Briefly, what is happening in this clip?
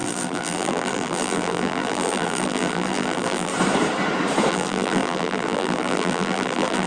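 Electric commuter trains passing over a level crossing at speed, wheels clattering over the rail joints.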